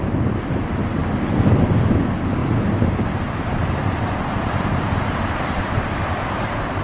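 Four-engined Boeing 747-400 jet airliner climbing away after takeoff: a steady jet engine noise heavy in the low end. It cuts off suddenly near the end.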